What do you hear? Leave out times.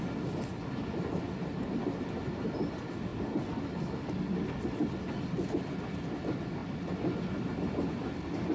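Passenger train running at speed, the steady noise of its wheels on the rails heard from inside the carriage.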